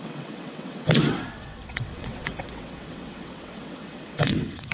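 Two slug shots from a Bora Barak 12-gauge shotgun at a steel target 150 m away, heard from the target end: each a single sharp crack with a short tail, about three seconds apart, followed by a few lighter clicks.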